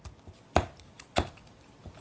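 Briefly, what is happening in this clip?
Wooden spatula knocking and scraping against a glass mixing bowl while beating egg into a stiff choux-style churro dough: a scatter of irregular taps.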